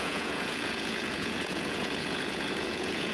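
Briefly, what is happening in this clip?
Several small two-stroke engines (chainsaws, string trimmers and a backpack blower) running at once, a dense, steady drone.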